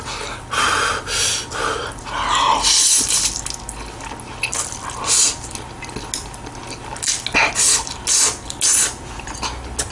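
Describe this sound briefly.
Close-miked eating sounds: slurping thick, saucy jjajang buldak stir-fried noodles in several loud sucking bursts, with wet chewing and mouth clicks between them.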